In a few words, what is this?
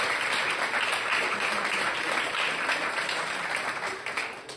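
applause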